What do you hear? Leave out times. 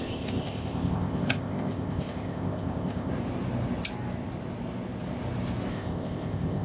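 Steady street traffic noise with a low engine hum, broken by a few sharp clinks of a serving spoon against a steel pot and plates.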